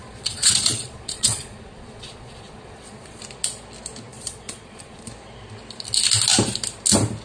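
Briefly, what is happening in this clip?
Paper being handled on a table: strips of paper laid down, smoothed and taped onto a paper sleeve pattern, with scattered soft taps and clicks.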